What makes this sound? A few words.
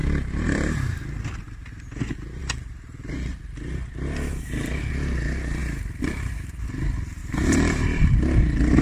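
motorcycle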